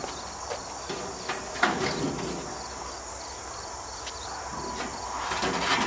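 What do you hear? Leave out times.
Galvanized sheet-metal panels of a roll-out chicken nest box clattering and scraping as the top panel is set onto the box and pushed into place.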